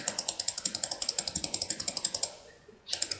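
Rapid, evenly spaced computer mouse clicks, about ten a second, as a spin button is clicked over and over. They pause about two and a half seconds in and resume briefly near the end.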